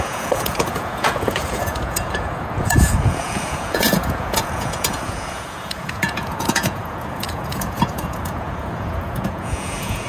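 Scattered light knocks and clinks of wooden sticks and metal camp gear being handled while a handmade stick tripod and pot hanger are set up, with two louder knocks about 3 and 4 seconds in.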